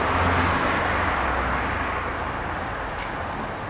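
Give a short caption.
A road vehicle passing.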